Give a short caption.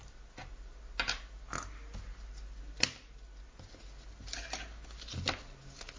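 Small metal parts of a half euro cylinder lock clicking and clattering as it is handled and taken apart by hand.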